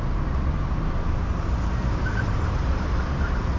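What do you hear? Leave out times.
Steady road traffic noise with a deep low rumble from a moving vehicle's ride along the road.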